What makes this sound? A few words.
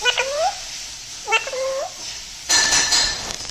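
parrot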